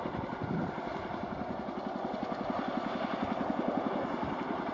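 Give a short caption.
Boeing CH-47F Chinook tandem-rotor helicopter in low flight, climbing away, its two rotors beating in a rapid, steady chop over the noise of its twin turboshaft engines.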